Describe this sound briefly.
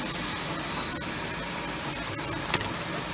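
Machinery of an automatic popcorn can filling, sealing and labeling line running steadily.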